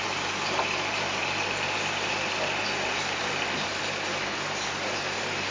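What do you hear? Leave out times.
Steady electrical hum and water noise from aquarium equipment running, with a few faint taps.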